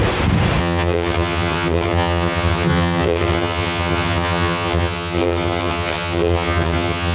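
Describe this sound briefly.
Strong wind buffeting the microphone in gusts, with rustling leaves.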